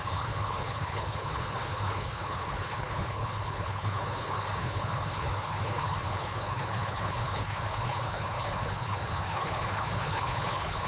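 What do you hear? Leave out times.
John Deere combine harvester harvesting corn, its engine and threshing works running as a steady low drone with a constant whine on top.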